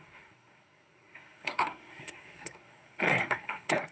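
A few short clinks and rustles of cloth and metal as fabric is handled and set under a sewing machine's presser foot, starting about a second in, with a busier patch near the end.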